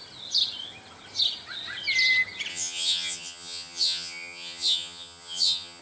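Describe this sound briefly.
Small garden songbirds chirping and twittering in many short high calls.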